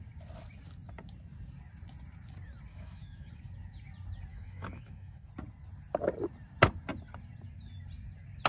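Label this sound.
crickets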